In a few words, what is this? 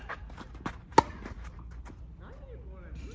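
tennis ball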